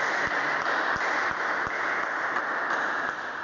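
A few people clapping after a table tennis point is won, a dense patter of irregular claps that dies away about three seconds in.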